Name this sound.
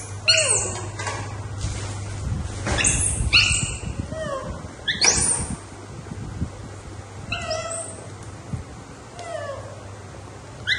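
monkey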